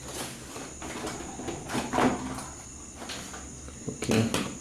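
Small clicks and knocks of a screwdriver and phone parts being handled, the loudest a quick pair of sharp clicks a little after four seconds in, over a steady high-pitched whine.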